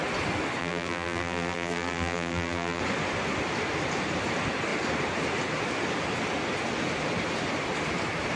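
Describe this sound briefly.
Heavy rain falling steadily, an even hiss that holds one level throughout.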